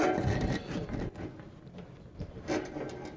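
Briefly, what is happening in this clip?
Close rubbing and scraping handling noise on a microphone, in two bouts.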